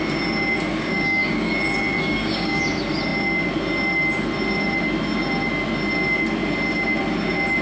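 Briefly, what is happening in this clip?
Warning bells of an Italian TM 2000 level crossing ringing steadily while the barriers come down, a constant high ringing over a busier lower clatter.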